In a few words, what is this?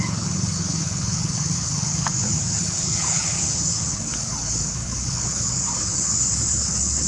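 insects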